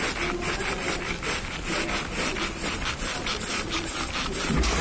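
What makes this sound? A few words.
pencil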